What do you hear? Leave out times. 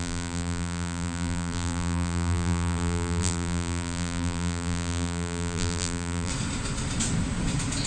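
Inside a city bus under way: a steady low engine and road rumble.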